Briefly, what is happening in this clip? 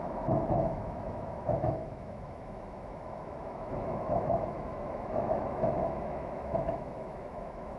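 Road traffic crossing the bridge overhead, heard from beneath the deck.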